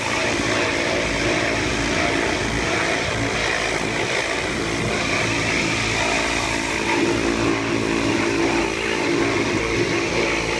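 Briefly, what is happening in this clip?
Pressure washer spraying a high-pressure water jet onto metal grates, a loud steady hiss over the low hum of the machine's engine.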